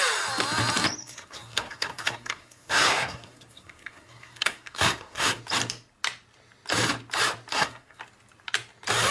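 Power drill boring a hole through the LDG Z-817 tuner's end panel with a twist bit, run in a series of short trigger bursts. The motor's pitch swings up and down within the longer bursts near the start and near the end, with clicks from the bit catching in between.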